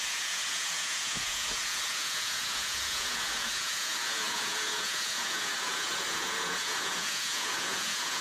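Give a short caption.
Handheld angle grinder grinding into steel frame tubing: it starts abruptly, runs at a steady high hiss under load.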